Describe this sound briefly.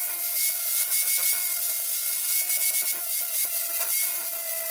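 Electric angle grinder running under load, its abrasive disc grinding a steel splitting wedge. A steady motor whine sits over a dense grinding hiss that flickers constantly as the disc works the metal.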